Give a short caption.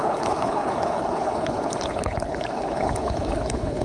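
Shallow mountain stream rushing over rocks, heard at the water surface.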